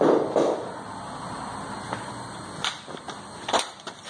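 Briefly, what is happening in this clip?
Scattered sharp clicks and knocks of hand tools being handled, irregular.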